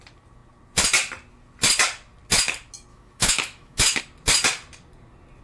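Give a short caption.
Eight shots from a Tanfoglio 1911 CO2 blowback BB pistol, each a sharp crack as the gas fires and the slide cycles.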